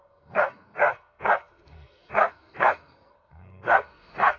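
Karelian bear dog barking at a moose decoy: seven sharp barks in short groups of two or three, about two a second.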